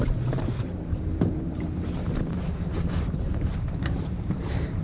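Wind rumbling on the microphone, with a few light knocks and rustles along the way.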